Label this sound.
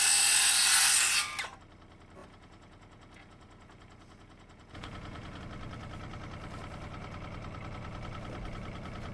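circular saw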